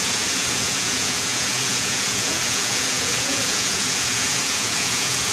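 Steady, even hiss of food sizzling in a covered pan on the stove.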